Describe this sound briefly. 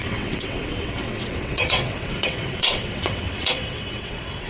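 Two dried red chillies frying in a little hot oil in an iron wok: a steady sizzle, with many sharp, irregular clicks and taps as a metal spatula turns them against the pan. This is the chilli tempering, fried until dark to release its aroma.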